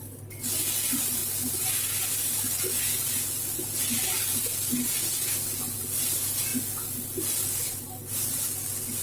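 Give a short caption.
Metal spatula stirring and scraping a spiced onion-tomato masala around a stainless-steel kadai.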